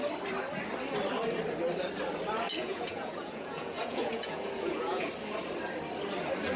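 Chatter of many diners in a restaurant dining room, with cutlery clinking on plates; one sharp clink stands out a little under three seconds in.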